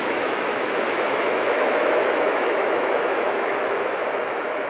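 Airbus A380 on final approach, its four jet engines and airframe making a steady rushing roar that slowly fades toward the end.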